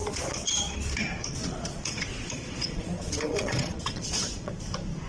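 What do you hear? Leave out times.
Irregular light clicks and taps of metal and plastic as the gear bracket and plastic gears on the side frame of an HP LaserJet 1320 printer are handled and fitted.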